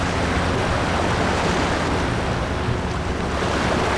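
Small waves washing steadily onto a sandy beach, with wind on the microphone.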